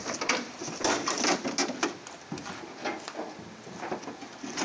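Two sharp knocks about half a second apart, then lighter clicks and rattles of a glass windshield panel being handled against a vehicle's metal cab frame.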